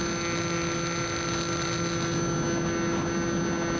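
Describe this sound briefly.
Electric motor of a Bixler RC foam plane whining steadily over a rush of air noise, heard from the onboard camera.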